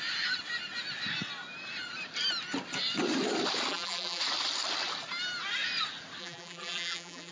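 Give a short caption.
Repeated short, high-pitched animal squeals and whines, each rising and falling in pitch.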